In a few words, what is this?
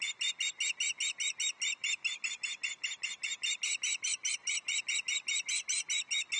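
osprey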